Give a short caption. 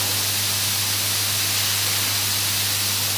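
Steady hiss from the microphone and recording chain with a low electrical mains hum underneath, heard in a pause between verses.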